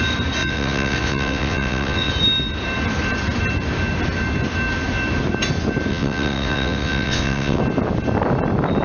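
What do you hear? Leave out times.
Loaded freight hopper cars rolling past on steel wheels, a steady rumble on the rails. A thin high squeal from the wheels holds throughout.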